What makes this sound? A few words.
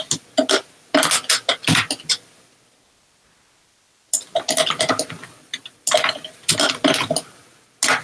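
computer keyboard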